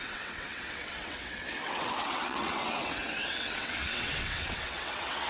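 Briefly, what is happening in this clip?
Custom 6S brushless electric RC rally car's motor and drivetrain whining, the pitch sliding up and down again and again with the throttle, over tyre noise on asphalt.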